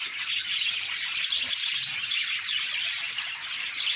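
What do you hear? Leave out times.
Budgerigars chattering without pause, a dense mass of overlapping chirps and warbles.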